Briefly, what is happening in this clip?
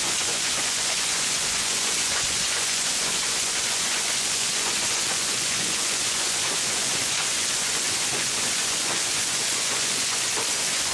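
Hailstorm: hail and rain pelting down in a steady, dense hiss that does not let up.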